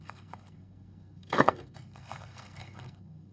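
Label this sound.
grill sizzle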